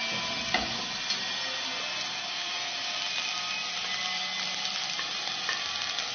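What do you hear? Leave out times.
Sliced onions sizzling in a stainless steel frying pan while a wooden spatula stirs and scrapes them.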